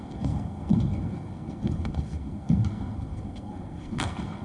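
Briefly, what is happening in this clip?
Badminton rackets striking a shuttlecock back and forth in a rally.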